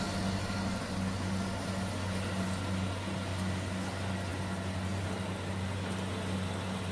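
Kubota combine harvester's diesel engine running steadily under load while it cuts ripe rice, a constant low drone.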